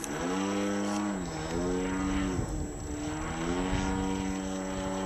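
RC aerobatic model airplane (Extreme Flight Edge 540T) running overhead, its engine and propeller note falling and rising in pitch several times before settling into a steady higher note about four seconds in.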